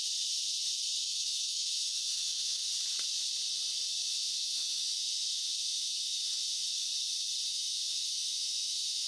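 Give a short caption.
Rainforest insect chorus: a loud, steady, high-pitched drone that holds without a break.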